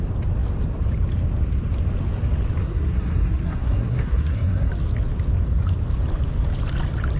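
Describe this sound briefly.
Wind rumbling on the microphone over water lapping and trickling among shore rocks.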